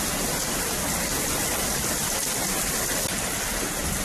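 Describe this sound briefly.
Steady rain falling on wet paving, a constant hiss with scattered light drop ticks.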